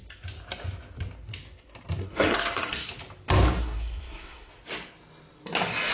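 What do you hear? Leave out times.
Handling noises in a small tiled bathroom: irregular clicks, knocks and rustles of toiletries and a cabinet being moved and opened while cleaning.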